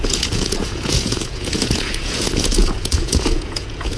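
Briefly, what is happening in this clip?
Footsteps crunching through dry pine needles, twigs and leaf litter on a forest floor, with irregular snaps and crackles as sticks break underfoot.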